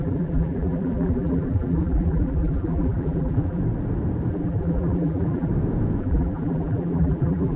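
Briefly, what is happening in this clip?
Steady road and engine noise inside a moving car's cabin, a low rumble.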